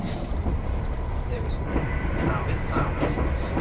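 Passenger train running at speed, heard from inside the carriage as a steady low rumble, which cuts off abruptly just before the end.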